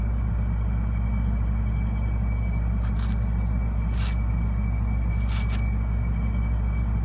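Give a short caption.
Soap-soaked kitchen sponges, yellow foam with green scouring pad, squeezed and crumpled by hand: scattered short wet crackles and squishes at irregular moments. Under them runs a steady low hum, the loudest thing throughout, with a faint steady high whine.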